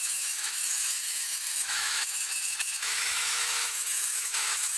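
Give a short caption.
Small electric angle grinder grinding against the steel blade of a handsaw.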